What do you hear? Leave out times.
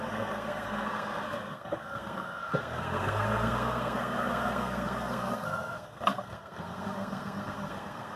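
Caterpillar 416E backhoe loader's diesel engine running and revving up as the machine moves, its reversing alarm beeping at an even rate.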